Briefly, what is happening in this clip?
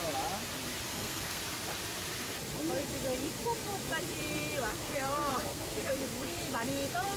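A waterfall plunging into a rock pool.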